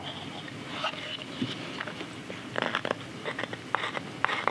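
Straight carving knife shaving green sycamore wood: a series of short cutting strokes, sparse at first and coming more often from about halfway through.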